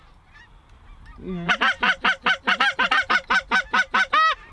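Goose honking: a fast, even run of short, loud honks, about five a second, starting about one and a half seconds in, with one longer drawn-out honk near the end.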